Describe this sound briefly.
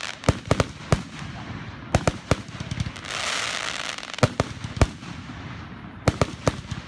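Aerial firework shells bursting overhead: a dozen or more sharp bangs, irregularly spaced.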